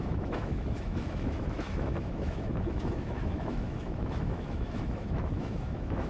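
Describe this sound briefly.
Railway coach wheels running fast on the rails, heard up close at the bogie: a steady, dense rumble and rattle with repeated clacks as the wheels pass over rail joints.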